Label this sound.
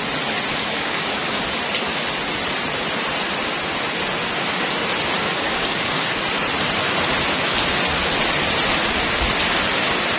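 rain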